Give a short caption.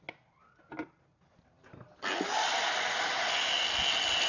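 Electric angle grinder grinding iron bar, run in three bursts.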